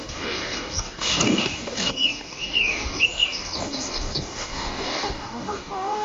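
A handful of chicken feed pellets rustles as it is scooped from a plastic barrel and tossed onto grass. Meanwhile a songbird gives a quick run of high chirps, and near the end a chicken makes a short call.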